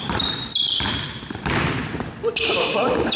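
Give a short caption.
A basketball bouncing on a hardwood gym floor during play, with repeated short high sneaker squeaks as players cut and plant their feet.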